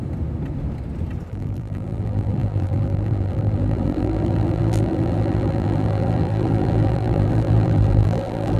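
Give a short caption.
Van engine heard from inside the cab while pulling away and accelerating, its note stepping up and dropping back several times. This is the driving where the owner reports an odd noise and a loss of power when accelerating below about 30 to 35 mph.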